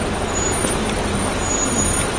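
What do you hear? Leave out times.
Street traffic noise.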